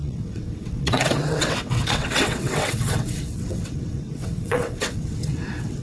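Brother sewing machine stitching stops just after the start; then a run of sharp mechanical clicks and fabric handling as the sewn piece is drawn out from under the needle, with a second pair of clicks a little past the middle.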